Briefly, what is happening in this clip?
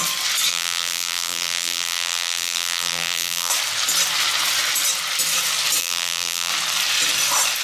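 Diced potatoes sizzling as they fry in hot butter and olive oil in a steel kadai, stirred with a perforated metal slotted spoon that scrapes and knocks against the pan.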